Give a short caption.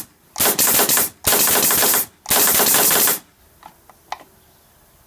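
Pneumatic door-handle prop firing: a solenoid air valve and air cylinder rapidly chattering a door lever handle.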